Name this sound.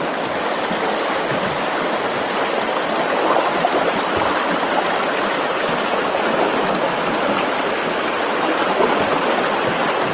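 river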